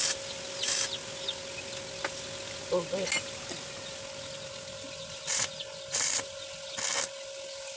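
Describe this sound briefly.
Stick (arc) welder tack-welding a small steel cylinder.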